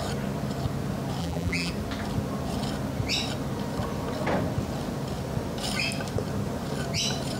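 Palette knife spreading oil paint across a canvas panel: faint, short scrapes every second or so, each lasting a fraction of a second.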